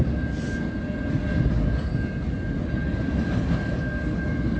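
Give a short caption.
Intermodal container freight train's wagons rolling past at speed: a steady low rumble of wheels on rail, with a thin, steady high-pitched wheel squeal held throughout and a few brief louder swishes as wagons go by.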